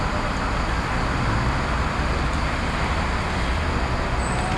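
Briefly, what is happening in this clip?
City bus idling at a stop: a steady engine-and-traffic noise.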